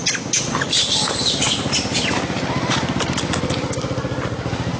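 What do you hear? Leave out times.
A motor running steadily in the background.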